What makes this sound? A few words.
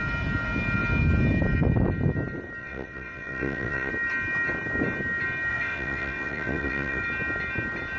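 crossing bell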